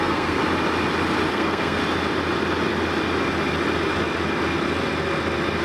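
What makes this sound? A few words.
scraper engine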